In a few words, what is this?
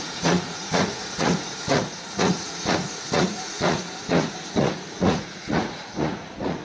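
steam locomotive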